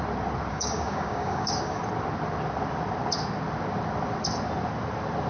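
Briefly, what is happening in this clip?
Eastern chipmunk giving its clucking alarm call.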